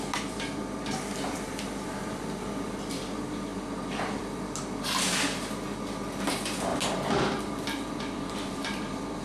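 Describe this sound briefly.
Medical equipment being handled over a steady machine hum: scattered clicks, knocks and light rattles as the anaesthetic breathing tubing is fitted to the intubated dog.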